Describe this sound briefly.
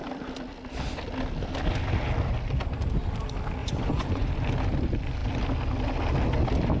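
Mountain bike rattling and knocking over a rough downhill trail, with wind rushing over the microphone and a steady hum through most of it.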